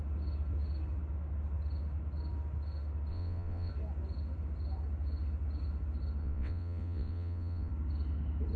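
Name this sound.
crickets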